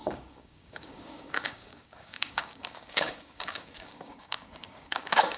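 A small cardboard box being opened by hand: scattered short scrapes and crinkles of cardboard and packaging, with a few sharper ones about three seconds in and near the end.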